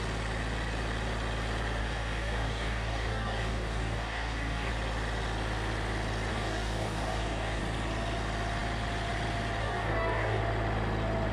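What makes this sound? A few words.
engine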